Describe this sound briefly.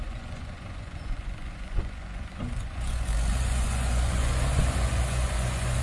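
Diesel engines of a Mahindra 575 DI tractor and a JCB backhoe loader working under load as the loader's bucket pushes the stuck, loaded trolley out of the mud.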